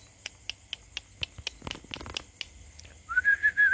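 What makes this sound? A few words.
whistling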